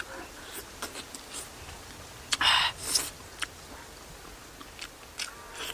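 A person eating with her mouth: wet chewing and lip-smacking clicks, with a loud breathy puff about halfway through and a smaller one just after.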